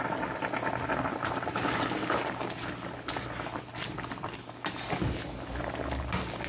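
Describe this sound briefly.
Soup broth boiling in a pot with chicken, squash and napa cabbage stalks.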